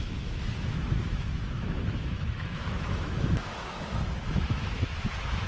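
Wind buffeting the microphone in an uneven, gusty low rumble, with small waves lapping against a stony lake shore.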